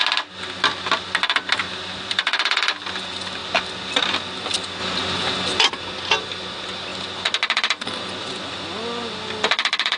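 Hammer striking a steel punch to drive out a Jeep door's hinge pins: bursts of rapid metallic clinks, with single taps between them.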